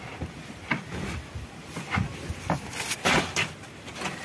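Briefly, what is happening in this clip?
Handling flatbread dough at a clay bread oven: soft pats, rustles and scattered light knocks.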